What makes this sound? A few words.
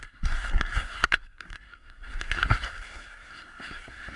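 camera rubbing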